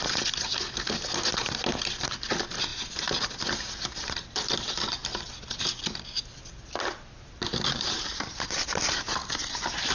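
A small paperboard LED bulb box being handled and pried open by hand: a run of crinkling, rustling and sharp clicks from the cardboard, with a short lull about two-thirds of the way through broken by a single click.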